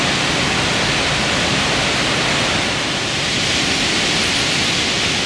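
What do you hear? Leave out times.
Steady rushing of a large alpine waterfall, the Lehner Wasserfall, close by: a dense, even wash of falling water with no let-up.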